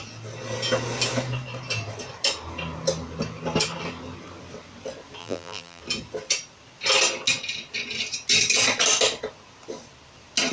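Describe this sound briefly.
Solid brass bulkhead light fixture handled and fitted together: irregular metal clicks, knocks and clinks of its brass body, cage and glass cover.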